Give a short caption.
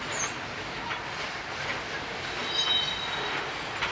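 Freight train's boxcars and tank cars rolling past.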